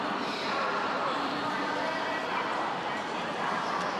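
Railway station public-address announcement in Mandarin calling passengers for high-speed train G8661 to ticket check at gate 3, echoing through a large hall.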